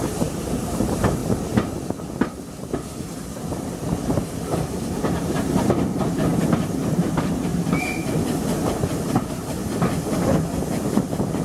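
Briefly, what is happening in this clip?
Steam-hauled passenger coaches running along the line, heard from a carriage window: a steady rumble with the wheels clicking and clattering over the rails and the coaches rattling.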